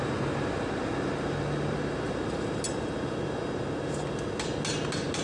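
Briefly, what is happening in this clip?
Steady machine hum with a constant tone in a steel workshop.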